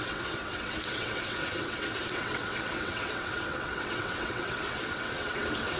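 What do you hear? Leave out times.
Kitchen tap running steadily while carrots are washed under it.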